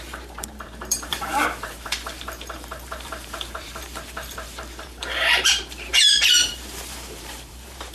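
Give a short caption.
Young red-fronted macaw squeaking and squealing while its itchy new pin feathers are scratched.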